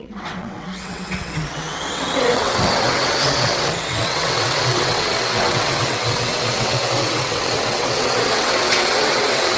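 Small quadcopter's electric motors and propellers spinning up about a second in, the whine rising in pitch as it lifts off, then holding a steady high whine and buzz as it hovers and flies.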